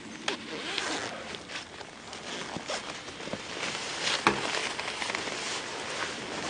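Nylon fabric and mesh bug net of a DD travel bivy hammock rustling and scraping as a person climbs into it and settles lying down, with a single sharp knock a little under four and a half seconds in.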